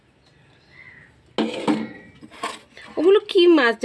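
A person speaking in short phrases after a second and a half of quiet, with a light clink of a steel plate being handled.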